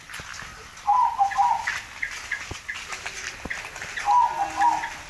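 A dove cooing twice, about three seconds apart: each call is a short phrase of a few quick stepped notes.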